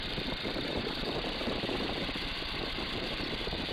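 Boeing-Stearman N2S-3's seven-cylinder Continental radial engine and propeller running steadily at climb power, loud and unbroken, mixed with the rush of wind over the open biplane.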